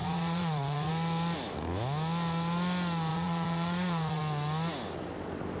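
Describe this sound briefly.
Chainsaw cutting wood.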